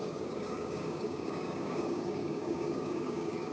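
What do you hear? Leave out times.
Propane weed-burner torch burning steadily, its gas flame making a continuous rushing noise.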